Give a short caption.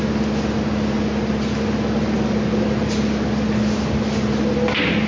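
A snooker cue striking the cue ball.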